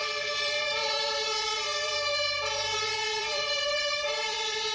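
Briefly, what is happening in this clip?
Fire engine two-tone sirens (German Martinshorn) sounding steadily.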